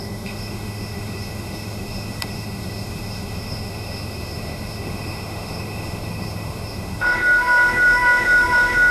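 Crickets chirring steadily, with one sharp click a couple of seconds in. About seven seconds in, a loud railroad warning sound starts suddenly as the empty coal train approaches: several high tones pulsing two or three times a second.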